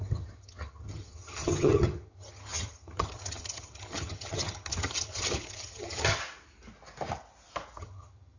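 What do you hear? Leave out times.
Cardboard packaging being unpacked by hand: a utility knife slicing packing tape, cardboard flaps and inserts scraping, rustling and tearing, with irregular clicks.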